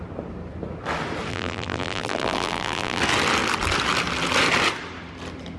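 Plastic packaging crinkling and rustling as a new gearbox mount is unwrapped by hand. The rustling starts about a second in, grows busier, and stops about a second before the end.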